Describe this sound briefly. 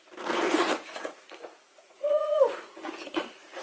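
Rustling and handling of a folded Louis Vuitton Keepall duffel bag's coated canvas as it is unfolded and lifted out by its leather handles, in a few separate bursts.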